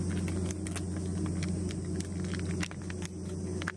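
A cat eating wet food from a metal bowl close to the microphone: quick, irregular wet clicks of chewing and lapping, over a steady low engine hum.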